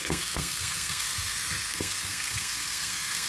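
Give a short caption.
Chopped onion sizzling steadily as it fries in a frying pan, stirred with a wooden spoon that knocks against the pan every so often.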